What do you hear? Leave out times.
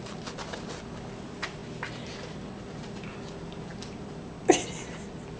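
Tissue paper and newspaper rustling and tearing in short crackly bursts as a cat bites and pulls at it.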